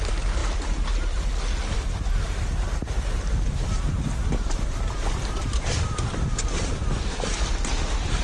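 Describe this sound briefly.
Wind buffeting the camera microphone: a loud, steady low rumble, with sea water washing against the rocks underneath.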